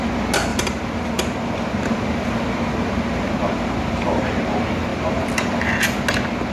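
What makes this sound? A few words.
restaurant ambience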